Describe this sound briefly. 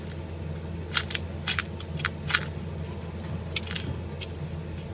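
A steady low hum with irregular sharp clicks and crackles scattered through it, some in quick clusters.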